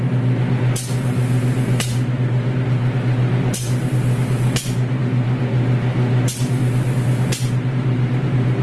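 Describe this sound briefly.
Automatic wheel-painting booth at work: a steady low hum from the machine and its extraction fan.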